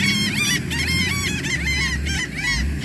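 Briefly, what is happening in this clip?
Wind rumbling on the microphone.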